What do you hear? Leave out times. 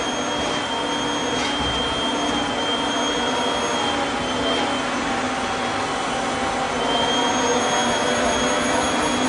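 Canister upholstery vacuum machine running continuously as its hose nozzle is worked over a fabric sofa.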